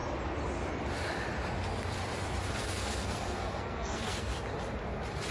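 Wind buffeting the phone's microphone, a steady low rumbling noise outdoors, with a couple of faint short high chirps.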